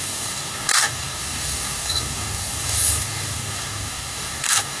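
DSLR camera shutter firing, two single sharp clicks: one about a second in and one near the end.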